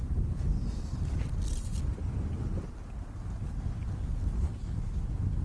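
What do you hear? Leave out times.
Wind buffeting the microphone in a steady low rumble.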